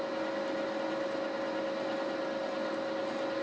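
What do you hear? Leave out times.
Turret milling machine spindle running steadily while a twist drill in its chuck drills a hole in a small steel valve-gear part, with a constant hum and whine.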